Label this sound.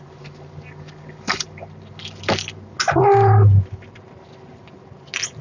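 cough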